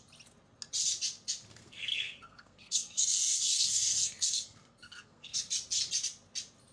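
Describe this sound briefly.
Budgerigars chattering and squawking in about four bursts, with many quick clicks between them from beaks pecking at soaked corn in a plastic dish.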